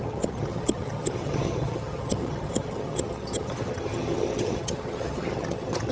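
Pet-grooming scissors snipping through matted fur on a golden retriever's belly: a series of sharp snips, about one every half second, with a quick cluster of several near the end.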